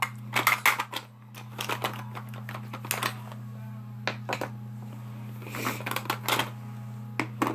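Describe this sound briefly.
Makeup products and brushes being rummaged through and handled: irregular clicks, clacks and rustles of small plastic cases, over a steady low hum.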